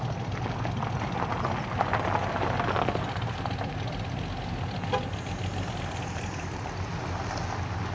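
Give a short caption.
Holden cars, Commodores and a Monaro coupe, driving slowly past one after another on a gravel drive: engines running at low revs over a steady crunch and crackle of tyres on gravel.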